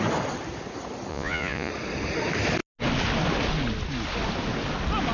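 Sea waves washing onto a beach, with wind on the microphone. The sound drops out completely for a moment about two and a half seconds in.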